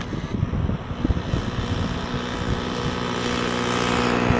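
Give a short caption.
Airbus A350-900's Rolls-Royce Trent XWB turbofans on final approach, growing louder as the airliner passes close.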